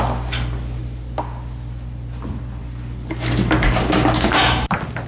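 Low steady hum of a quiet room with a few faint clicks. Past the middle comes about a second and a half of louder rustling and knocking, which cuts off suddenly about four and a half seconds in.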